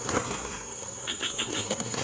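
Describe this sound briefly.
Woven plastic sack rustling and crinkling as it is handled, with irregular rustles and small knocks.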